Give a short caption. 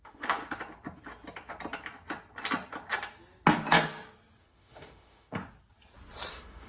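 Hand ratchet with a T40 Torx socket clicking through repeated short back-and-forth strokes as it drives bed anchor-point screws, with a couple of brief pauses between runs.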